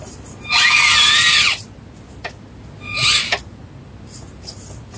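Axial SCX24 Deadbolt micro crawler's small electric motor and gears whining in three short throttle bursts, the pitch rising and falling as the speed changes, followed by a few faint clicks.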